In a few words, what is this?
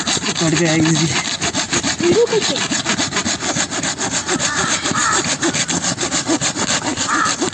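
hand saw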